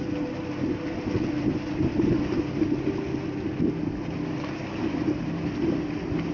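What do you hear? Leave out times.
A small boat's engine running steadily, with irregular water splashing at the hull and outrigger.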